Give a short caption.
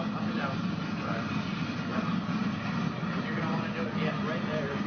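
Steady low drone of a trailer-mounted glassblowing furnace running.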